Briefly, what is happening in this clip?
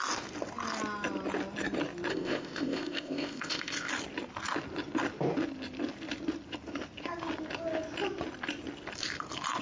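Crunching and chewing of crispy fried chicken (Jollibee Chickenjoy) close to the microphone, with sharp irregular crunches through the whole stretch.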